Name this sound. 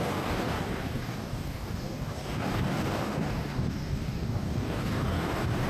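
waves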